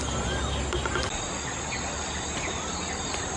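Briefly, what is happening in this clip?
Outdoor ambience of insects droning steadily at a high pitch, with a few bird chirps and trills now and then.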